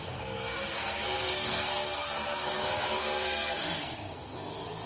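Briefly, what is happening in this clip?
Drag racing cars' V8 engines revving at high rpm during burnouts.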